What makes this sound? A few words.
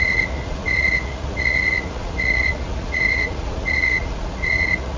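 cricket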